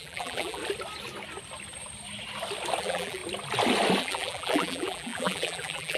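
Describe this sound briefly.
Shallow muddy water sloshing and splashing as men wade and drag a mesh net through it.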